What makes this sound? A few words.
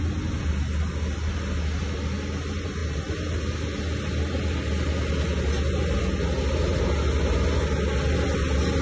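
bulldozer engine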